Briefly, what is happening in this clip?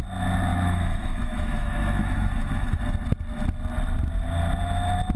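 BMW K75's inline three-cylinder engine running under way on the motorcycle, its pitch rising and falling several times as the revs go up and down.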